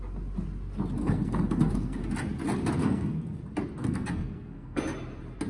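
Top cover of a Kia EV6 battery pack being pried up and lifted off by hand, scraping and rubbing against the pack's edge with many small clicks, then two sharp knocks near the end.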